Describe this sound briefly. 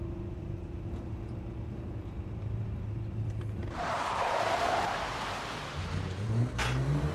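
A car driven hard, engine revving.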